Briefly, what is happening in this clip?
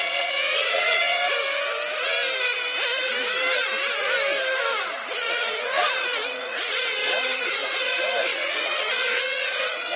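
Several radio-controlled model racing cars' small engines revving, many high-pitched notes overlapping and rising and falling continually as the cars accelerate and brake around the track.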